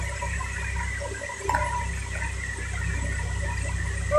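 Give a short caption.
Mobile crane's diesel engine running steadily while it hoists a log on a sling.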